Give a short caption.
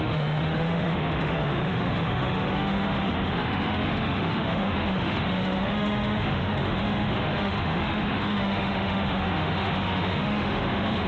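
Several stock car engines running hard on a dirt track, their pitch rising and falling as the cars accelerate and lift off, over a steady rushing noise.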